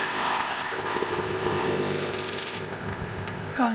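Riding lawn mower's small engine running loudly and steadily. It drops away suddenly about three seconds in.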